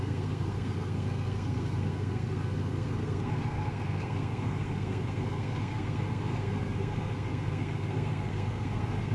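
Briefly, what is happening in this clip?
Steady low mechanical hum at an even level.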